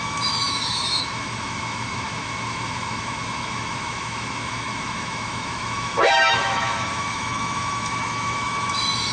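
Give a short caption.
Homemade 3D-printed 30 W laser running while it fires at a paper bag: a steady whirring hum with a high-pitched whine.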